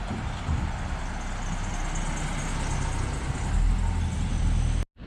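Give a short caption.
A van drives past close by.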